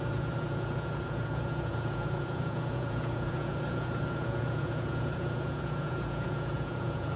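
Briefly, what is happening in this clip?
Level crossing warning signal ringing steadily with the barriers down, several fixed tones over a steady low hum.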